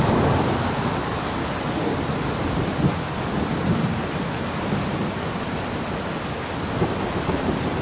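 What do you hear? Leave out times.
Steady rain falling, with low rolls of thunder.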